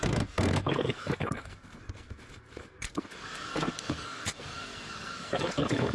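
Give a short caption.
MIG welder laying a run of short tack welds on thin sheet steel, each a brief crackle with pauses between. The old steel is thinner with rust than expected, so some tacks blow through it.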